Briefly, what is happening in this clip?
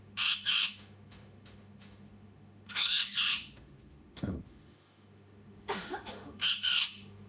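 Indian ringneck parakeet screaming.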